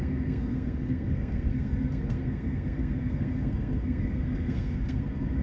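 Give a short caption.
Steady low rumble and hum inside an airliner cabin, with faint steady whines above it, from the aircraft's engines and air systems as it reaches the gate. A few brief clicks and rattles sound over it.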